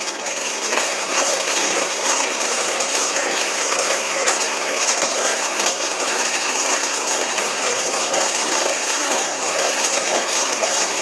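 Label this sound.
gear model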